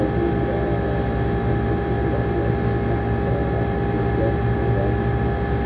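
Steady background hum with several held tones, with faint, indistinct voices wavering in and out beneath it.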